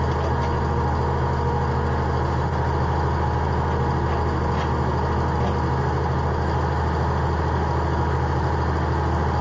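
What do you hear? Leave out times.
Oliver 1855 tractor engine running steadily at an even speed.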